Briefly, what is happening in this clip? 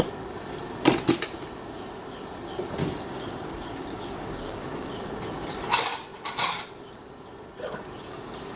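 Garlic frying in oil makes a steady sizzle.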